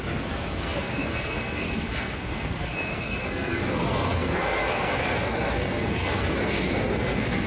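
Small wheeled roller bags rolling over a hard tiled floor: a continuous rumbling rattle that grows louder about halfway through as the bags come close.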